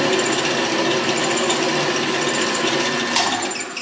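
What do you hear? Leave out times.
Air ratchet driving clamp nuts down in two short bursts.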